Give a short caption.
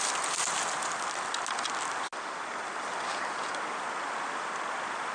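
Wood-gas camping stove burning freshly added wood: sharp crackles and pops over a steady rushing hiss.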